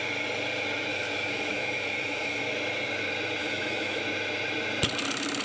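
Juki MB-372 industrial button-attaching machine running with a steady motor hum. About four and a half seconds in, a sharp clack, then a fast, even run of ticks as the machine starts its button-sewing cycle.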